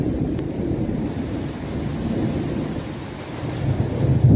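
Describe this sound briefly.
Thunderstorm.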